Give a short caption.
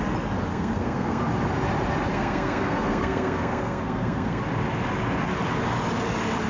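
Heavy road traffic on a multi-lane highway.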